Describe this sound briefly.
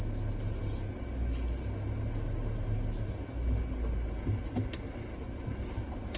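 Suzuki Jimny Sierra (JB74) on the move: a steady low engine and road rumble with a few light knocks.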